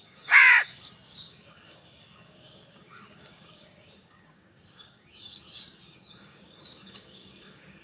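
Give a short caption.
House crows cawing.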